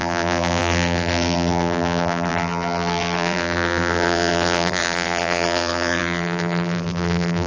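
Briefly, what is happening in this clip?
Racing car engines revving hard, their pitch climbing and dropping with throttle and gear changes, more than one engine heard at once.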